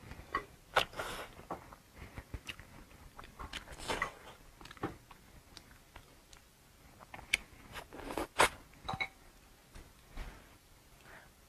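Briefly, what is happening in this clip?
Biting and chewing braised pig's trotters.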